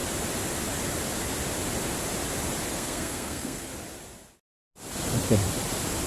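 Steady rushing of falling water from the waterfall and river in the gorge, an even hiss with a bright high edge. It fades out to a brief silence about four and a half seconds in and comes straight back.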